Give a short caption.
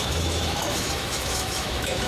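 A DÜWAG TW 6000 light-rail car pulls away from the stop and runs slowly through a curve, its motors and wheels rumbling louder as it draws near.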